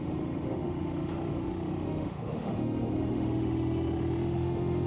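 Motor vehicle engine running steadily on the move, with a brief drop in level and pitch about two and a half seconds in, then running on a little louder.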